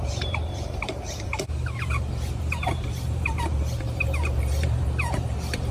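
Birds chirping: many short calls falling in pitch, several each second, over a steady low rumble.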